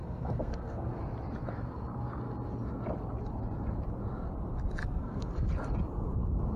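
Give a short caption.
Water sloshing and splashing against the side of a small skiff.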